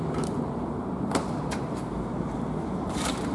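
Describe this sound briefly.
Footsteps and scuffs on a debris-strewn concrete floor, heard as a few short, irregular clicks and crunches over a steady low rumble.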